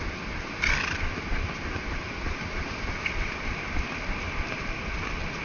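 Horses' hooves on beach sand, muffled under a steady rushing noise from the surf. A brief loud rustling burst comes about half a second in, and two small sharp clicks near the end.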